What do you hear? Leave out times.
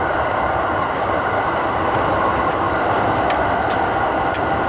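E217 series electric train running at speed on the track, a steady rumbling running noise with a steady whine and occasional sharp clicks from the wheels on the rails.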